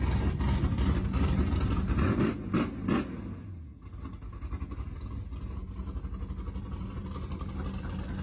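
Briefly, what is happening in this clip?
Modified 2006 Pontiac GTO's iron-block 6.0 V8, fitted with headers, running at idle with a deep, steady rumble.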